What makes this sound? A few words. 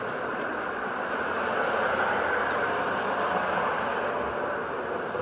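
insect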